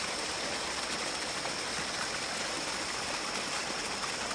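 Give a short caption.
Steady rush of flowing water, like a stream, with a faint steady high-pitched whine over it.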